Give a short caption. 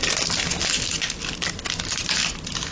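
Foil wrapper of a Topps Co-Signers trading-card pack crinkling and tearing as it is pulled open by hand, a stubborn pack that doesn't open easily, in irregular crackles.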